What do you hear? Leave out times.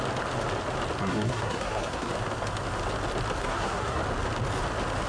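A steady hiss inside a car cabin, with a few short, sharp clicks of a metal fork against a plastic takeaway container during eating.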